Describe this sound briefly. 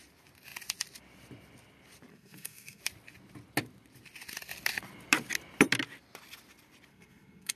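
Rustling and tearing as gloved hands pull apart a fibre-optic cable's sheath and white strength yarns, in irregular short spells with a few sharp clicks.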